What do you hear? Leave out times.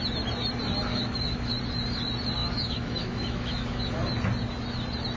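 A crowd of newly hatched Blue Swedish ducklings peeping without pause, many short, high, falling peeps overlapping, over a steady low hum.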